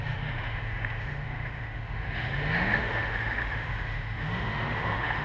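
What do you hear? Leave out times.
Jeep Wrangler's 3.6-litre V6 engine running at low revs as it crawls through a muddy puddle and over rocks, the revs rising and falling a few times.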